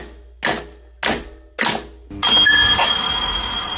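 Four evenly spaced typewriter keystrokes, about one every half second, then a sudden ringing sound a little past the halfway point that slowly fades out.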